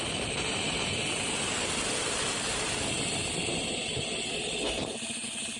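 Compressed air hissing steadily out of a half-horsepower MECO air compressor tank through its release valve. About five seconds in, a click and the hiss gives way to a fainter, steady machine hum. This fits the compressor's motor and pump being cut back in by the pressure switch as the tank pressure falls.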